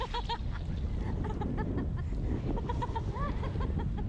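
Wind buffeting the microphone over a boat's engine rumble, with short high-pitched squeaky vocal yelps coming in quick runs.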